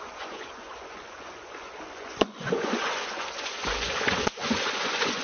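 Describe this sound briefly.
Shallow stream flowing steadily.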